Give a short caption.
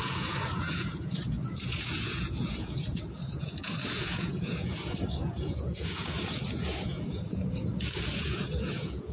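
Hardened clumps of dry sand being squeezed and crumbled by hand, giving crunchy, grainy crackles in irregular bursts with scattered sharp clicks as pieces break off.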